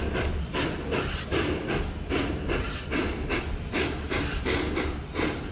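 Steam locomotive chuffing in an even rhythm, about two to three exhaust beats a second, over a steady low rumble of the train.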